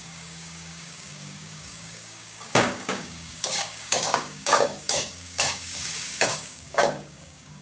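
Shrimp sizzling in a metal wok, then a slotted metal spatula scraping and knocking against the wok about ten times in quick succession as they are stir-fried, starting about two and a half seconds in.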